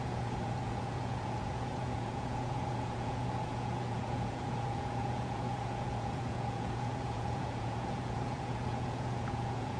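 Steady low hum with a faint, unchanging whine above it: room tone with the air conditioning running.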